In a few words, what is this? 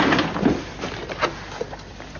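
aerosol spray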